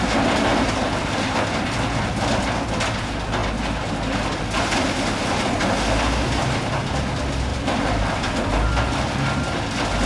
Saint-Laurent-du-Pont, France - Cement crusher
In the Perelle Vicat factory near the road, noise of a cement crusher. All cement is coming by trains from the underground mine.